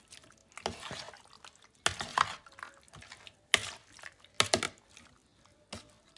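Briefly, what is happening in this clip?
Chunks of marinated pork being stirred in a bowl with a spoon.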